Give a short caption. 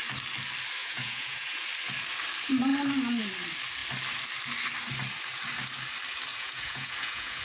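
Chicken pieces with tomato and spices sizzling in a pot, stirred with a silicone spatula: a steady frying hiss.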